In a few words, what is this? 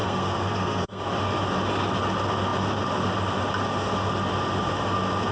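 room noise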